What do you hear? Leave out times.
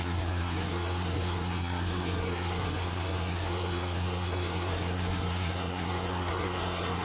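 Single-engine light aircraft's piston engine and propeller droning steadily, heard inside the cockpit.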